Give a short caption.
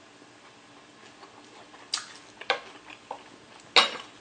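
A metal spoon and fork clink and scrape against small glass bowls in scattered taps, with a few louder clinks in the latter half.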